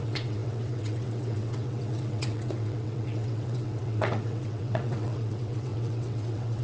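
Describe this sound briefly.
Kitchen clatter at the stove: a few sharp knocks of kitchenware against a pot.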